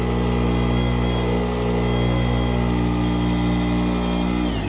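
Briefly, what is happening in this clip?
Milwaukee cordless polisher spinning a foam pad on a plastic headlight lens, its motor whine steady but shifting in pitch several times as the speed and pressure change.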